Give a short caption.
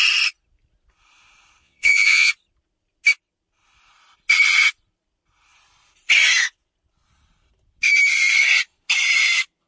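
River otter screaming.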